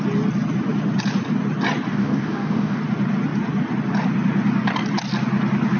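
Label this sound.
fire scene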